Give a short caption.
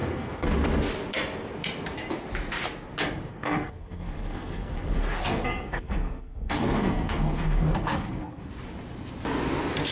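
A string of clicks, knocks and rustles as a hotel room door's lever handle and latch are worked and a person walks and handles things.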